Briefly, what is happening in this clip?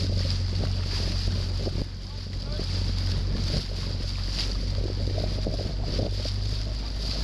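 Small motor boat's outboard engine running steadily, with wind on the microphone and water rushing by.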